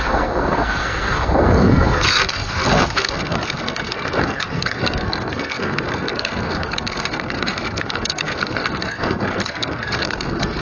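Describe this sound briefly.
Wind rushing over the microphone of a camera on a high-power model rocket coming down under its parachute, thick with constant crackling and rattling.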